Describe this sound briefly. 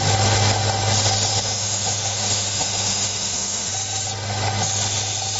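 Belt grinder running with a steady motor hum.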